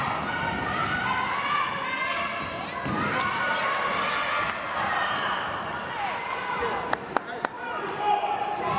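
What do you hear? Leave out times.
Basketballs bouncing on a hardwood gym floor, with scattered thuds amid voices calling out, all echoing in a large gym.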